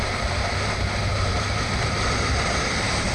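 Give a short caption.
Adventure motorcycle cruising at a steady pace, engine running evenly under a continuous rush of wind over the onboard camera.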